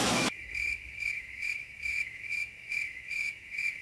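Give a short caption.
Cricket chirping.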